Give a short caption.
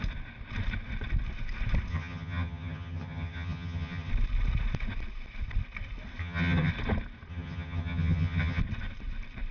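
Wind rumbling on the microphone of a camera riding a downhill mountain bike, with the bike's tyres and frame rattling and knocking over a rough dirt trail.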